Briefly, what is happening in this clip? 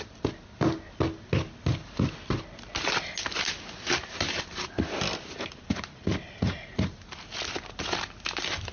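Fluffy slime with shaving cream just added, being worked by hand.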